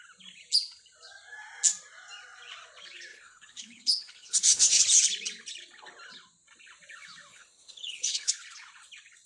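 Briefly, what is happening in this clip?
Budgerigars chirping and chattering: many short, sharp high chirps over a continuous warbling.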